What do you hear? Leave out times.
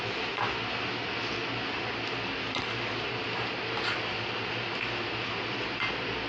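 Hand mixing a coarse ground-chickpea falafel mixture in a bowl.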